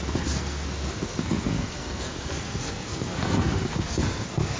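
Coloured pencil scratching softly on drawing paper in quick, irregular short strokes, sketching individual strands of hair.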